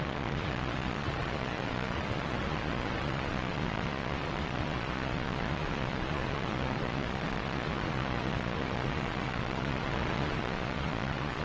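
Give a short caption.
Whitewater rapids rushing loudly and steadily, heard from right at water level on a kayak running through them.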